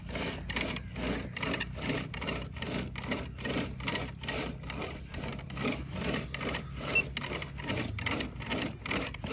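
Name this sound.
kitchen tool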